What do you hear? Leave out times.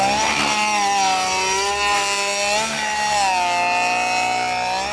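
Century Radikal G30 radio-controlled helicopter in flight, its HWC 3D Extreme Pro 29cc two-stroke gasoline engine and rotors running. The engine note repeatedly dips and rises as the load changes through manoeuvres.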